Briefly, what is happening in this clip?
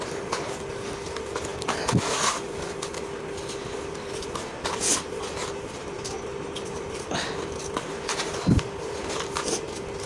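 Fingers raking and crumbling dry, gritty dirt in a basin: faint scratchy rustling with a few louder crunches scattered through, over a steady low hum.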